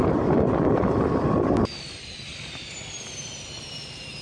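Wind and road rumble from a ride in an open golf cart. About two seconds in it cuts abruptly to a much quieter scene with a faint, high jet-engine whine slowly falling in pitch.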